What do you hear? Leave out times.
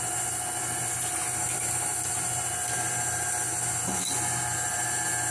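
KitchenAid tilt-head stand mixer running steadily, its flat beater mixing a cake batter that milk has just been added to.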